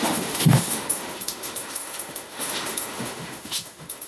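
Siberian husky puppies play-fighting: irregular scuffling and bumping with small dog noises, and a sharp thump less than a second in.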